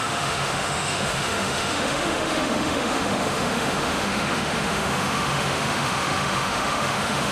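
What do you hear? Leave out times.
Westland Gazelle HT3 helicopters in display flight: a steady rotor thrum under a broad turbine rush, with a faint high whine that glides slightly down in pitch.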